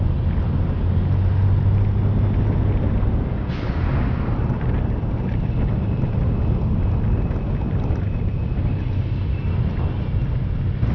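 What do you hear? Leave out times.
A vehicle driving along a road: a steady low engine hum with road and wind noise buffeting the mounted camera's microphone.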